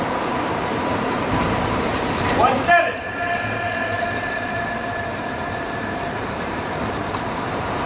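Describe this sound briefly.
Steady background noise of a large indoor velodrome, with indistinct voices and a constant high hum.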